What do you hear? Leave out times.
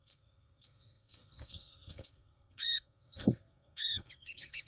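Female olive-backed sunbird calling to attract males.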